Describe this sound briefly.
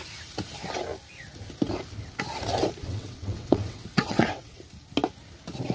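A spatula scraping and knocking against a blackened wok while spice-coated meat pieces are stirred and fried, with the food sizzling.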